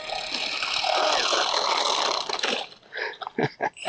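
Small electric motor and propeller of a foam RC flying-wing plane running steadily as it taxis on its steerable nose wheel. About three seconds in the sound drops away and a few sharp clicks follow.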